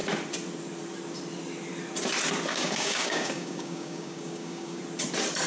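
Measuring cup scooping flour from a paper flour bag, the paper bag rustling, in three short bouts about three seconds apart. A steady low hum runs underneath.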